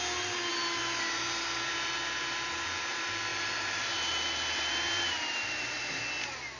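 A 1,875-watt Testarossa hair dryer running with a steady motor whine over the rush of air. It is switched off about six and a half seconds in, and the whine falls away as the fan spins down.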